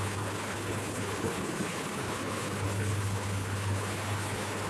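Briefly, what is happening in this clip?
Kubota DC-70 rice combine harvester running steadily as it cuts and threshes rice. Its diesel engine hums evenly under the steady noise of the cutting and threshing machinery.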